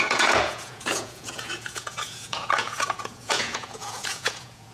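Hard plastic clicks, knocks and rubbing as a Nokta Makro Simplex metal detector's search coil is handled and fitted against a 3D-printed PLA hook. It comes as a run of irregular small knocks, the loudest about half a second in.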